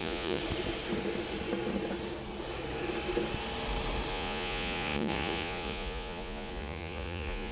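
Flsun Super Racer delta 3D printer printing at high speed, heard close up: its stepper motors hum in steady tones over the hiss of its cooling fans. There is a brief bump about five seconds in.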